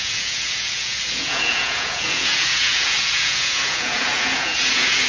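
Steady hissing noise that swells a little about two seconds in and again near the end.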